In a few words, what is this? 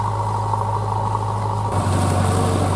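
backhoe loader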